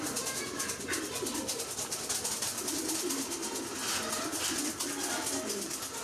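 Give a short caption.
Ringneck doves cooing over and over in repeated low phrases.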